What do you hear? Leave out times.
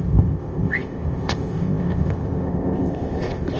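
Steady low hum of a Minn Kota bow-mounted electric trolling motor, with scattered clicks and knocks as a crappie is unhooked and handled.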